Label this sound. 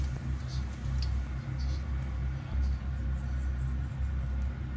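chopsticks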